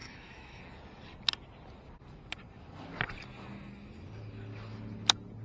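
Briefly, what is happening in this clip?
Half a dozen sharp knocks and clicks at irregular intervals, from rod and gear being handled against a plastic fishing kayak, over low background noise.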